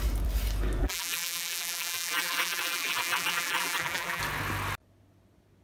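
Chicken frying in a frying pan: a steady, loud sizzle that gets quieter about four seconds in and cuts off abruptly about a second later.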